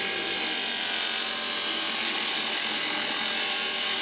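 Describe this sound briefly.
Axminster wood lathe running with a steady motor hum while a thin steel tool cuts the spinning wooden candlestick, a rough scraping hiss.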